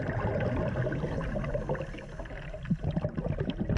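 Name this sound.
air bubbles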